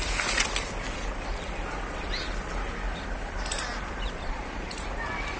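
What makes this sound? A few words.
bird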